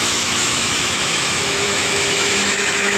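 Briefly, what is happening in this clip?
Road traffic: a continuous rush of engine and tyre noise with vehicle horns sounding now and then.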